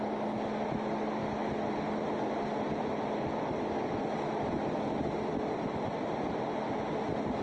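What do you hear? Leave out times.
Hurricane-force wind with wind-driven rain and spray: a loud, steady rushing noise with no letup, and a steady low hum underneath.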